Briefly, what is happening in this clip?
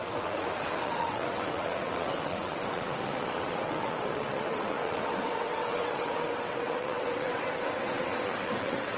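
Tram riding along its line, heard from inside: steady running noise of wheels on rails with a motor whine that rises, falls and rises again in pitch as the tram speeds up and slows.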